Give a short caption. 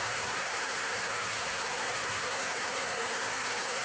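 Logging truck's diesel engine running steadily, with a constant drone and a faint steady whine over it.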